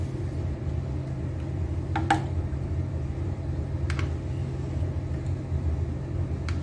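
A spoon clinking a few times against the pot while cream is stirred into cold milk, the loudest knock about two seconds in, over a steady low hum.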